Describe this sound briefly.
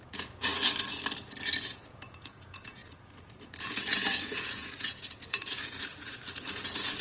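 Loose Lego bricks clattering and clinking as a hand rummages through them in a ceramic bowl. The clatter is irregular.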